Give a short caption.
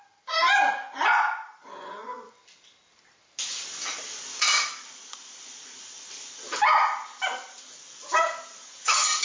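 Miniature pinscher puppy barking in short, sharp barks, a dozen or so, singly and in quick pairs with pauses between: fearful barking at a spoon sitting in its food bowl.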